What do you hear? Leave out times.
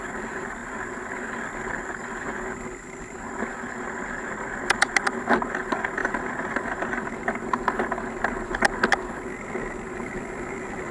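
Bicycle riding on a trail: a steady rolling noise runs throughout.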